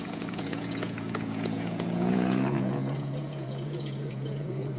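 Renault Clio rallycross car's engine running hard on the dirt track: its note rises about two seconds in to the loudest point, then holds steady as the car comes past.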